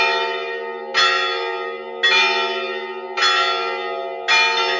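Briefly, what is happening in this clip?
A peal of three swinging bronze church bells, struck by their clappers and heard close up inside the belfry. The bells weigh about 258, 112 and 90 kg and are tuned roughly to B-flat, E and E-flat.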